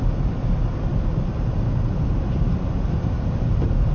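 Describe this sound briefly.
Steady low rumble inside a car driving along a snow-covered, unplowed road: engine and tyres running over packed snow, with no change in pace.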